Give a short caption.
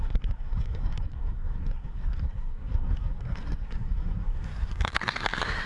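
Typhoon wind buffeting the microphone in a steady low rumble, with rain and sea spray ticking against the camera.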